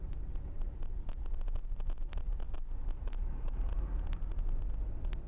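Loud, steady low rumble of a car on the move, heard from inside the cabin, with many short clicks and rattles scattered through it.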